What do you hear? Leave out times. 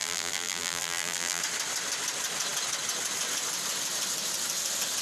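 Electric maize seed cleaner running steadily, its sieve screens shaking and maize kernels rattling over the perforated screens and down the chute.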